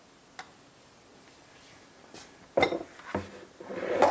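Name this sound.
pot lid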